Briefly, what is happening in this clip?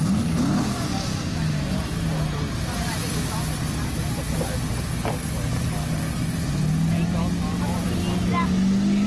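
1985 Chevrolet pickup's engine working at full throttle under load while pulling a weight-transfer sled.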